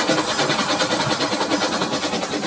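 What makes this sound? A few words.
toy train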